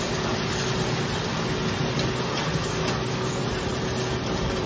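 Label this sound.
threshing machine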